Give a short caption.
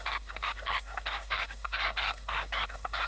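Red-legged partridges calling.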